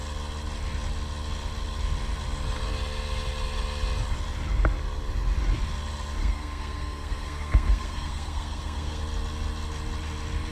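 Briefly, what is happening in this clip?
Small motorcycle engine running steadily at cruising speed, with heavy wind rumble buffeting the helmet-mounted microphone and a couple of brief knocks from road bumps late on.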